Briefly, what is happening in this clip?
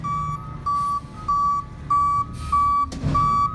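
Diesel garbage truck running.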